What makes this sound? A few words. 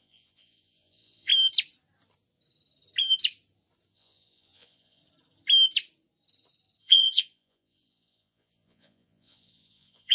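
tailorbird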